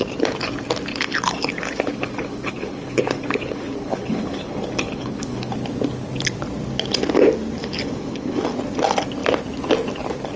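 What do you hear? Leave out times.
Close-miked eating: a person biting and chewing spicy chicken feet, with irregular crunches at uneven intervals.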